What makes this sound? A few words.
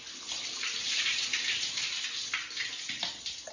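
pouring water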